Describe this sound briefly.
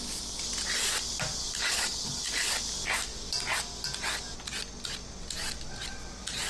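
Kitchen food preparation.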